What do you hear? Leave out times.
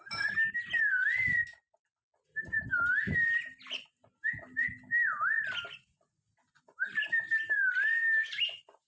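Caged small pet parrots calling.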